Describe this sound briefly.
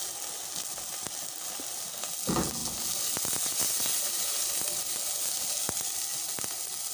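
Chopped onion sizzling in hot oil with cumin seeds in a metal pot as it is sautéed, a steady frying hiss. A wooden spatula stirs it, with a few scrapes against the pot.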